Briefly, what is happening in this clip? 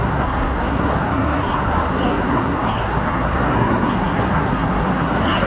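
Steady hum of distant road traffic.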